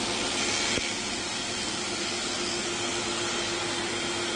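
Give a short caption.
Electric dog clipper running steadily with a continuous motor hum and hiss as it shaves off matted coat.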